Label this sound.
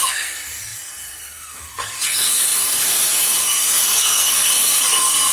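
circular saw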